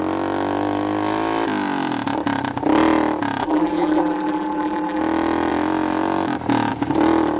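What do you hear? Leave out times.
Honda TRX200SX ATV's single-cylinder four-stroke engine driving the converted golf cart, its pitch dropping and climbing again several times as the throttle is eased and opened.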